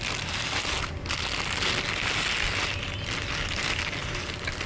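Clear plastic bag crinkling and rustling as hands handle it, a continuous run of small crackles.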